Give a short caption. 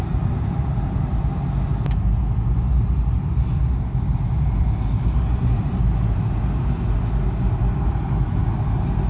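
Steady low road and engine rumble of a Toyota car heard from inside its cabin as it drives in traffic.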